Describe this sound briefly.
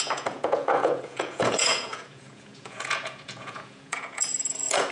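Steel bolts, nuts and washers clinking and being set down on a plywood board while wheeled steel trolley brackets are positioned.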